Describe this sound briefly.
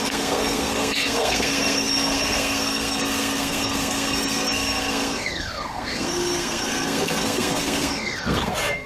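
An electric motor whines steadily.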